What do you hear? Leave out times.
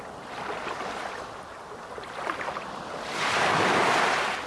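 Sea waves washing over a shallow shore.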